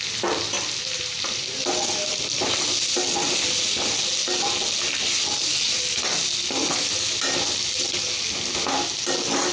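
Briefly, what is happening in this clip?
Pork and potatoes sizzling in a metal wok, frying in the pork's own rendered fat with no oil added, while a steel spoon stirs them and scrapes and clicks against the pan.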